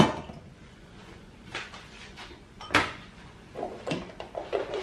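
Glass pot lid set down on a stainless steel pot with a clack at the start, followed by a few lighter knocks and clinks.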